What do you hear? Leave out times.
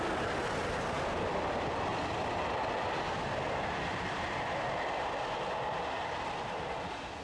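SNCF 241 P steam locomotive and its train approaching and passing.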